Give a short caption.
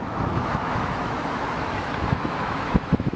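Ford 5.4L Triton V8 running steadily at idle, with wind on the microphone.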